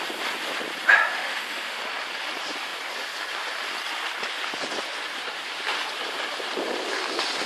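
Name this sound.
skis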